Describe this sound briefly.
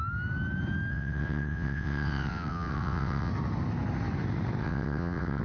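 An emergency vehicle's siren wailing: a sweep down, one more rise that holds.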